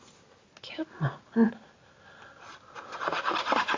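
Tip of a squeeze bottle of liquid craft glue (Nuvo Deluxe Adhesive) drawn across card stock, turning into a rapid scratchy crackle from about two and a half seconds in. The bottle is nearly empty.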